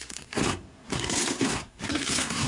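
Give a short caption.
Hands squeezing and kneading slime: a dense run of crackles, pops and squishes.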